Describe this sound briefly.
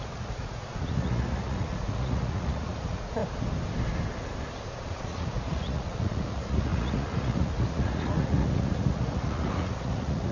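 Wind buffeting the microphone outdoors, a low noise that rises and falls in gusts.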